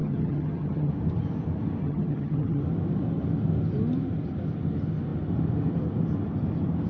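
Steady road and engine noise of a moving car, heard from inside the cabin.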